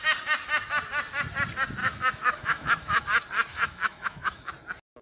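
A huddle of domestic ducks quacking in a rapid, even series, about six quacks a second, sounding like laughter. Near the end the quacking stops and a steady high-pitched beep begins.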